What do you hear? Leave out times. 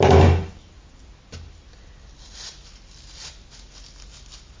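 Dried gypsophila stems being snapped and handled, with faint dry crackling. Dull knocks come from hands and the foam sphere against a wooden workbench.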